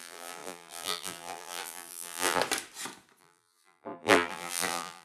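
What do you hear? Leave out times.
Cardboard packaging being handled: scraping and rustling as an inner cardboard compartment is opened, a short pause.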